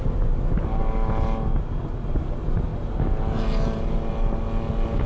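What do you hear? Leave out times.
2021 Toyota A90 Supra's engine droning steadily at light throttle, heard from inside the cabin with low road rumble and occasional short knocks.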